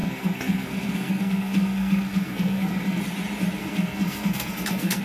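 Steady low machine hum with a faint pulse, with a few light clicks near the end.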